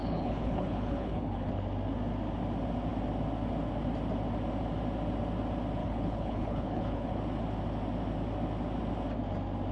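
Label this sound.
excavator engine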